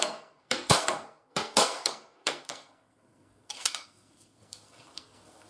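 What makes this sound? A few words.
cap gun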